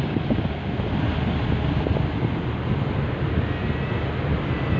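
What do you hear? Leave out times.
Wind buffeting the microphone in a loud, steady rush.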